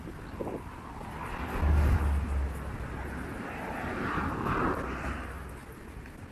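A vehicle passing by, its noise swelling over a few seconds, with a low rumble near the start of the swell, then fading away.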